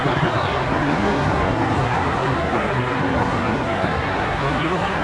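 Steady city traffic noise, with a low engine hum under it.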